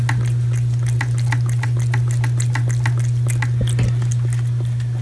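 A cat eating wet chicken-and-gravy cat food straight from the can, with irregular wet chewing clicks, several a second, over a steady low hum.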